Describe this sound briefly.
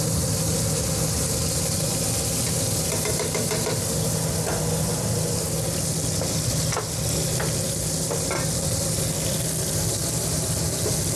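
Flank steak searing in olive oil in a hot non-stick pan, a steady sizzle, with a few sharp clicks of metal tongs.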